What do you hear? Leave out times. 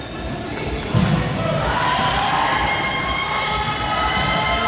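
A ball thudding repeatedly on a hard indoor court during a match, with brief high-pitched squeaks over it.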